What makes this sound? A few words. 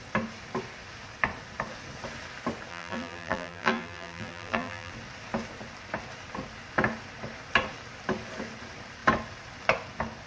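spatula stirring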